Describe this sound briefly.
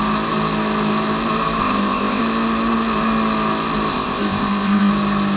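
Honda CBR600 F2's inline-four engine running at steady cruising revs.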